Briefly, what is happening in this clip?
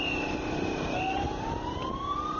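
An emergency vehicle's siren gives a few short chirps.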